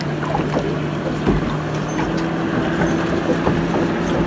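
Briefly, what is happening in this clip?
A boat's outboard motor running with a steady low hum.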